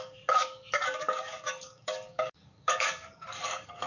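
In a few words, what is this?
frying pan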